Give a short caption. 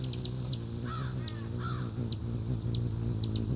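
Hummingbirds at a feeder chipping and twittering.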